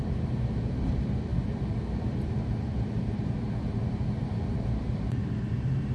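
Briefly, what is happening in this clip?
ATR 72 twin-engine turboprop's engine and propeller running steadily while the aircraft taxis, heard from inside the cabin beside the propeller: an even, low drone with a steady hum and no change in power.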